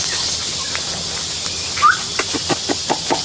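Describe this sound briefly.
Forest ambience: a steady high insect drone.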